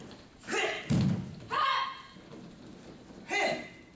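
A body hits a padded mat with a heavy thud about a second in, the breakfall from a jujutsu throw. Around it come short, sharp voice bursts, typical of the practitioners' kiai shouts.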